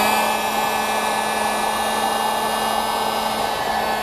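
Electric heat gun switched on, its fan motor spinning up within about half a second, then running steadily with a rush of air. It is heating solder-and-shrink-tube wire connectors to melt the solder and shrink the tubing.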